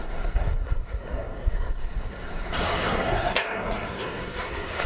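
Heavy steel boat frame being dragged on a taut wire cable over pipe rollers and timber blocks: a low rumble with creaking and knocking, and a sharp crack about three and a half seconds in.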